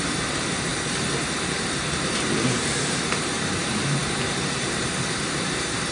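Steady background room noise: an even hiss with a low hum, and a faint click about three seconds in.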